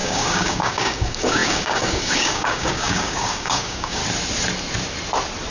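Paracord being worked over and under the strands of a Turk's head on a pinned jig, with a metal fid. The cord is faintly rustling and sliding, with small irregular clicks and scrapes.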